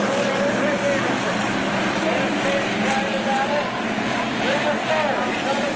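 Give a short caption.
A pack of hobby stock race cars running laps on a dirt oval, their engines loud and overlapping, the pitch rising and falling as cars accelerate off the turns and pass by.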